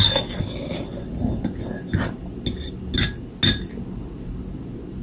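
Metal fork clinking and scraping against a ceramic plate while picking up a bite of cherry pie. There are several sharp clinks with a brief ring: the loudest right at the start and two more a little past three seconds in.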